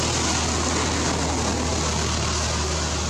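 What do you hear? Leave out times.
A passing motor vehicle.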